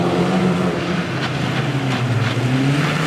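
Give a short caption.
Opel Corsa B race car's engine revving hard as it drives a tight course, the note climbing in long sweeps and falling away each time the driver shifts or lifts for a corner. Tyre hiss on wet tarmac rises under the engine in places.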